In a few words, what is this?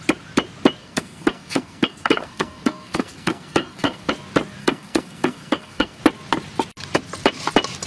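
knocking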